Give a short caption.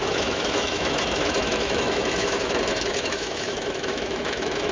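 Hydraulic pump and motors of a Lesu ET30H 1/14-scale RC wheeled excavator running steadily as it digs and swings.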